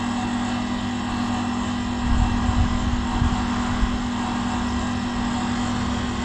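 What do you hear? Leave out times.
Planoprint 50 vacuum UV exposure unit running with a steady electric hum, one constant tone over an even mechanical whir, from its vacuum pump and cooling fans while the exposure timer runs.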